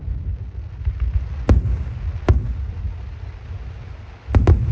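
Aerial firework shells bursting overhead over a continuous low rumble. Two sharp single bangs a little under a second apart come in the middle, then a quick double bang near the end.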